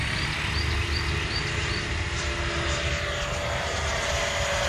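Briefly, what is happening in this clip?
E-flite F-16 with a 70 mm electric ducted fan flying overhead.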